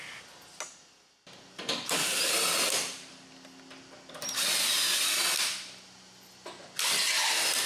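DeWalt cordless drill fitted with a 7/16-inch socket, driving bolts through a plywood crate panel. It runs three times, a second or two each, and the last run is the longest.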